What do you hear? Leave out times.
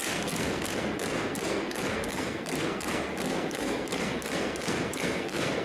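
A drill team stomping in unison on a hardwood gym floor, echoing in the hall.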